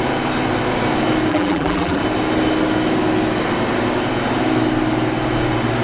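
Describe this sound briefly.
A freight train passing slowly: an EF210 electric locomotive and a DD200 diesel locomotive in tow behind it, with steady machinery hum and wheel-and-rail noise.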